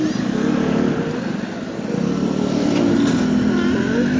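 Motorcycle engine of a sidecar tricycle running on the move, heard from inside the sidecar. Its note wavers and gets louder a little past halfway, as it picks up speed.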